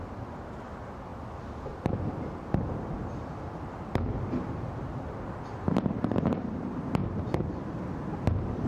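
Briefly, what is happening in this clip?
Aerial firework shells bursting, heard from about 2.5 km away.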